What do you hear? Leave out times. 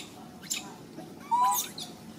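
Baby long-tailed macaques giving a string of about ten short, high-pitched squeals and coos, scattered irregularly, some with a shrill, squeaky edge.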